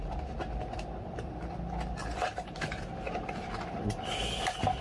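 Handling noise as a GoPro Hero 9 is pried out of the fitted cut-out of its hard carrying case: scattered small clicks and knocks, with a short scraping rustle near the end, over a steady low hum.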